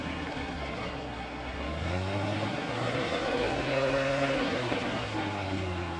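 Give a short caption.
2016 Chevrolet Corvette Stingray's 6.2-litre V8 revving and accelerating, its pitch climbing and dropping again and again as the car is driven.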